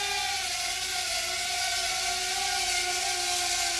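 WLToys Q242 mini quadcopter's motors and propellers whining in flight, a steady buzz whose pitch wavers slightly as the throttle shifts.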